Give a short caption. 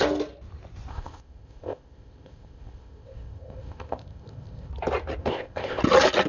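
Hand-tool work on masonry.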